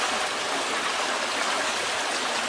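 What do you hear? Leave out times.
A small waterfall.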